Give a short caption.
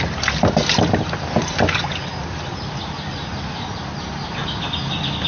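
Hands swishing green chillies around in water in a metal basin.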